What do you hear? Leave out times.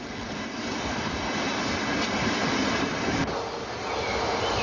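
A Berlin S-Bahn class 480 electric multiple unit running along the track towards the camera, with steady rail running noise throughout.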